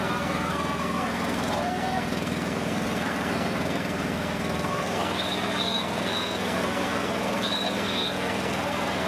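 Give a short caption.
Outdoor street sound: a steady low mechanical drone, like a running engine, under faint voices.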